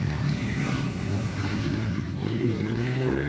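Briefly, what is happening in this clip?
Several motocross dirt bikes racing, their engines revving up and down as the riders work the throttle through the turns. The rising and falling engine notes overlap.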